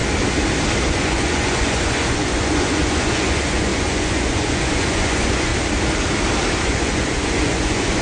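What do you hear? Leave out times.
Steady rumbling noise on the deck of a ferry under way: wind buffeting the microphone over the low drone of the ship's engines.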